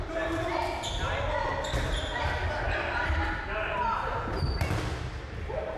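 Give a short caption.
Rubber dodgeballs being thrown and bouncing on the wooden gym floor, with several sharp smacks, over the continuous shouting and chatter of players. Everything echoes in a large gymnasium.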